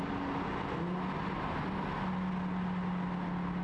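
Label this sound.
car engine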